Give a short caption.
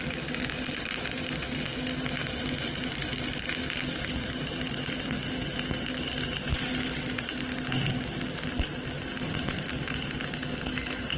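Flux-cored arc welding: the arc crackles and hums steadily while a vertical fillet weld is run.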